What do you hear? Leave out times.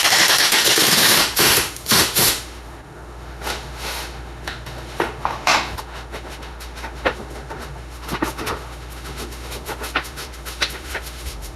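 Corrugated cardboard being handled and pressed together by hand.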